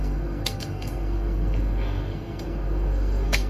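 Several short sharp clicks from the hard plastic housing of a battery LED lamp and its wiring being handled and trimmed, the loudest near the end, over a steady low hum.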